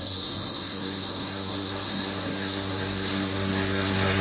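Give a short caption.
Steady high insect drone, with a vehicle engine idling low underneath that swells slightly.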